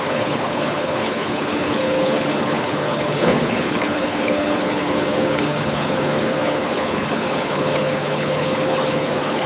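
Steady mechanical hum with several held tones over a background hiss, and a single brief thump about three seconds in.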